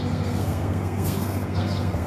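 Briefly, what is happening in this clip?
Birds chirping in short, irregular calls over a steady low hum.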